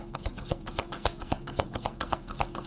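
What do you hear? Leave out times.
A deck of oracle cards being shuffled by hand, overhand, as a rapid, uneven patter of cards slapping and sliding against each other. A steady low hum sits underneath.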